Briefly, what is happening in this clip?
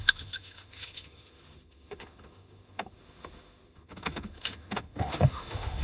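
Light clicks and key rattles.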